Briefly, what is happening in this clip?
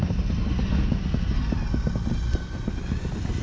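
Pickup truck engines running hard under load as a stuck Dodge Ram 1500 is pulled out of snow on a tow rope.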